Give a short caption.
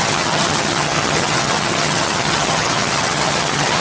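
A huge waterfall's loud, steady rush of falling water.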